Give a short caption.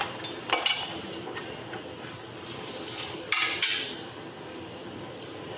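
Scattered light metallic clinks and knocks over a low steady background.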